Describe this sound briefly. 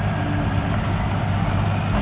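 Truck engine running steadily with a low, even drone.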